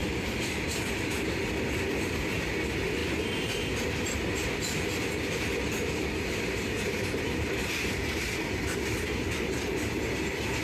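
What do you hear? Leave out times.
BCNA covered goods wagons of an Indian Railways freight train rolling past close by: a steady rumble of steel wheels on the rails, with scattered sharp clicks and clanks from the wheels and running gear.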